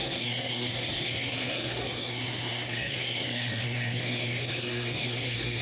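Electric mixer motor running steadily at speed with a constant hum and a wavering whine, mixing pie dough of flour, butter, egg and brown sugar.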